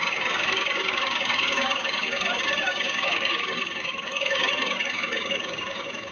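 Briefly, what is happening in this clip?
A tractor's engine idling steadily.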